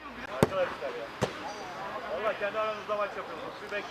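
A football kicked twice, two sharp thuds under a second apart, with players' voices calling out in the background.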